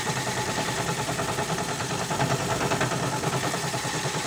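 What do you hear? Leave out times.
Bench drill spinning a drum sander attachment against the curved inner edge of a wooden workpiece. The motor's steady hum comes with an even hiss of abrasive on wood.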